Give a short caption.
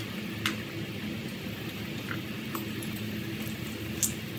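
Pork bones boiling in water in a stockpot, bubbling steadily.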